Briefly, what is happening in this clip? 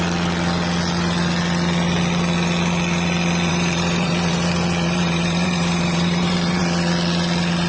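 Tractor diesel engines running at steady, unchanging revs, held under load in a tractor tug-of-war pull.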